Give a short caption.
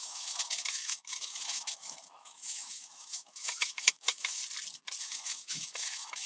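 Aluminium foil crinkling and crackling as it is folded and crimped by hand around a rack of ribs into a packet, with many irregular sharp snaps.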